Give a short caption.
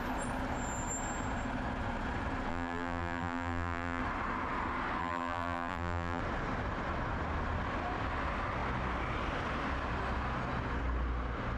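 Diesel engines of old Ikarus buses running with a steady hum, mixed with street traffic.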